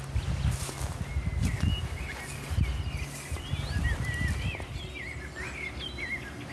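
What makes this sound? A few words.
birds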